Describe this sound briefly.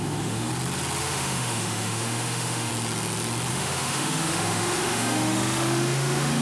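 Stage 1 LQ9 6.0-litre LS V8 with a small cam, running on an engine dyno.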